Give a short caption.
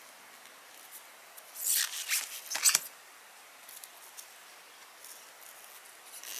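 Stiff printed art cards sliding against one another as they are flipped through one at a time in gloved hands.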